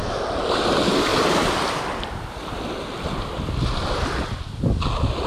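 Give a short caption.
Ocean surf breaking and washing up a sandy beach, with wind buffeting the microphone.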